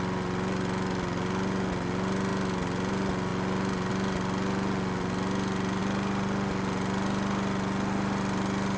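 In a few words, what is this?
lawn mower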